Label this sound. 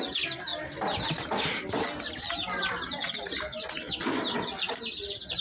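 birds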